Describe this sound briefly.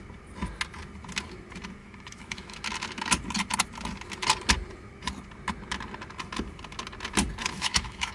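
Black plastic Crazy Octahedron Plus twisty puzzle clicking and clattering in quick runs of clicks with short pauses, as its pieces are handled and turned.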